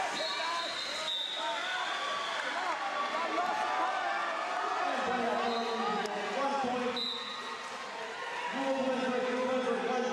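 Sports-hall background during a wrestling bout: indistinct voices and shouts, with many short squeaks of wrestling shoes on the mat and floor.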